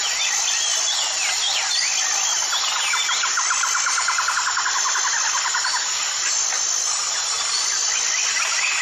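Birds calling: short chirps at first, a fast trill through the middle, and repeated notes near the end, over a steady high-pitched insect chirring.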